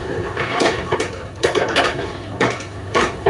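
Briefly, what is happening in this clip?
Irregular metal clicks and light knocks as a hook and hanging scale are handled and hooked up to a cord.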